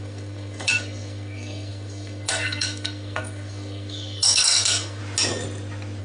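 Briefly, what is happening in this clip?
A metal spoon, a glass bowl and a stainless steel mesh sieve clinking and scraping as soaked rose petals are scraped out of the bowl into the strainer.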